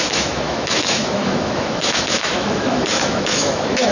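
Airsoft pistol firing a string of sharp shots, about ten in all, mostly in quick pairs.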